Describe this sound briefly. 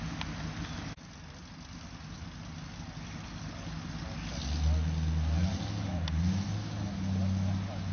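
Classic car and hot rod engines running with a deep, low note, revving up and down several times as the cars pull away.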